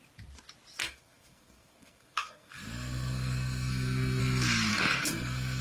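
Small battery-powered handheld fan switched on about three seconds in, after two sharp clicks. It then runs with a steady motor hum and a hiss of air. Its pitch sags briefly about five seconds in, with a click, then recovers.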